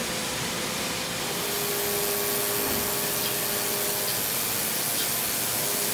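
Tormach 1100MX CNC mill cutting aluminium with a small end mill, under a steady hiss from the spray nozzles aimed at the cutter. The hiss grows louder about one and a half seconds in, and a steady tone from the cut runs under it for a couple of seconds.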